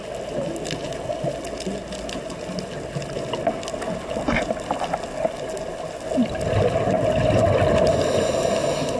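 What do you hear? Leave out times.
Scuba diver's regulator breathing heard underwater.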